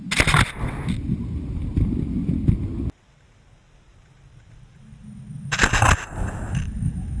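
A snow plow train ramming through deep snow: a low rumble grows, there is a sudden loud blast as the plow strikes the snow, then a steady low rumble as it passes. This happens twice, each time cutting off abruptly.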